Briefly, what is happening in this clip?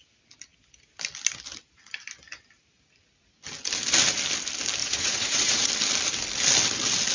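A clear plastic bag crinkling loudly as hands rummage through it for dolls, in three stretches.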